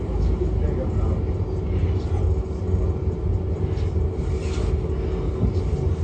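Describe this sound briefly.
Interior of a London double-decker bus's upper deck while the bus idles in traffic: a steady low engine rumble with a constant hum.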